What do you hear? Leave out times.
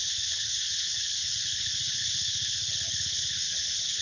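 Steady, high-pitched drone of an insect chorus, unbroken and even, with a faint low hum underneath.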